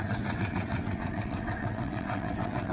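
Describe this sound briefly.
ALCO WDM3D diesel locomotive's 16-cylinder engine chugging as it moves its passenger train, with the continuous rumble and clatter of the coaches on the rails.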